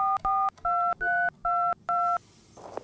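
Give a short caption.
Telephone keypad dialing: six short touch-tone beeps, each two notes at once, changing in pitch from key to key.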